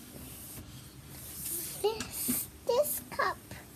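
A young child's soft voice murmuring a few short sounds in the second half, after a light rustle of the picture book's paper.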